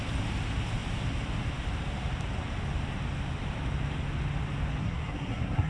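Wind buffeting an outdoor microphone, a steady low rumble, with a faint low hum joining about halfway through.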